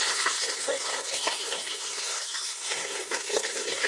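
Nutria meat sizzling as it browns in hot olive oil in an enamel cast-iron pot: a steady hiss with a few faint crackles.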